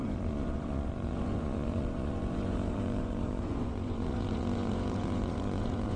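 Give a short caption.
Honda Grom's small single-cylinder engine through an aftermarket Yoshimura exhaust, running at a steady cruise on the open road. The engine note holds steady for long stretches.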